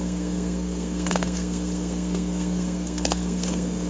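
A few faint, sparse clicks and rustles from handling the folded paper and scissors, over a steady low hum.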